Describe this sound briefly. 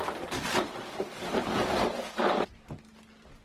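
Crinkling plastic and crunching, rattling ice as bagged ice is emptied into a plastic cooler.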